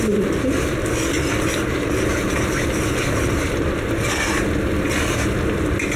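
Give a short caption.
Metal spatula stirring and scraping a thick mohanthal mixture of besan, ghee and sugar syrup around a metal kadhai over a lit gas flame, the mixture sizzling as it cooks.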